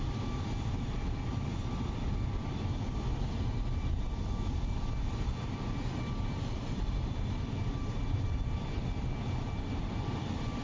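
Jet aircraft engine running: a steady rushing noise with faint, steady high whining tones, which gives way to a voice about a second before the end.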